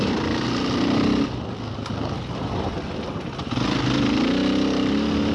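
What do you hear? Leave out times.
KTM enduro dirt bike engine running at low trail speed, its pitch rising and falling with the throttle, over a steady rush of wind and rattle from the rough dirt track, with a few sharp knocks.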